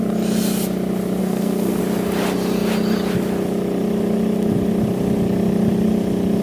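Small boat's outboard motor running steadily at low trolling speed, a constant droning hum that grows slightly louder as the boat comes closer.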